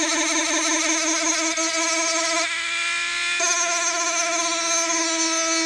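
Small handheld rotary tool with a sanding disc, running with a steady high whine as it sands the fibreglass leading edge of a model glider wing, grinding off an old superglue repair. The pitch shifts a little as the disc is pressed on. It dips briefly near the end, then stops.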